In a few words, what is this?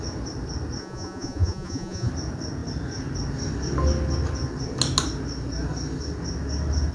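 cricket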